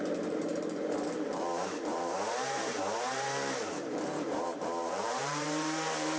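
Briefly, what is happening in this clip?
Poulan-built Craftsman 3700 two-stroke chainsaw running, first at a steady speed.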